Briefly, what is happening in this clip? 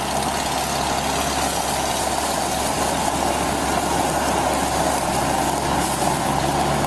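1983 Bobcat skid-steer loader's engine running steadily while the machine drives, turns and raises its bucket. The engine note shifts slightly a couple of times.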